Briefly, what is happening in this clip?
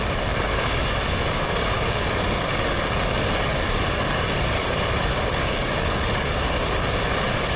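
Steady hiss with a low rumble beneath it, unchanging throughout, with no distinct knocks or voices standing out.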